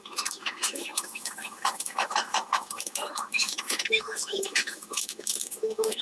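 Bar grip tape being stretched and wound around an aero bar by hand: irregular soft crackles and ticks of the tape rubbing and its adhesive backing, over a steady low hum.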